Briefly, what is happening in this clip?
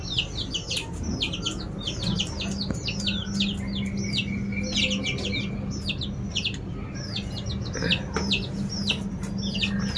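Young chicks peeping almost without pause, a rapid stream of short, high chirps that each drop quickly in pitch.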